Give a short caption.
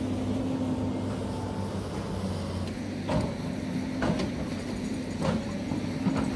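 SANY hydraulic excavator's diesel engine running steadily as its bucket digs into earth and rock.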